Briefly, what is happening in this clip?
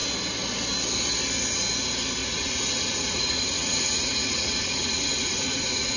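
Steady hiss of steam in the cab of Southern Railway 4501, a 2-8-2 Mikado steam locomotive.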